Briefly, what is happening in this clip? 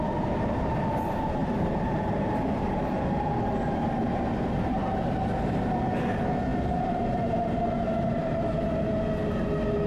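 SMRT C151 metro train heard from inside the carriage as it runs between stations. A steady rumble of wheels on the rails carries the traction motors' whine.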